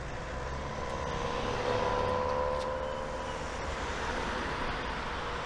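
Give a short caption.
Street traffic: cars driving past close by.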